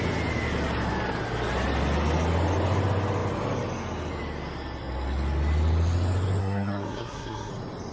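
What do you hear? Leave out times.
Truck engine idling steadily.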